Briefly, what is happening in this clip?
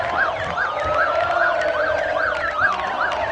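Sirens.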